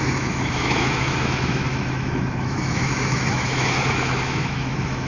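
Steady wind and sea-surf noise with a faint, constant low hum underneath.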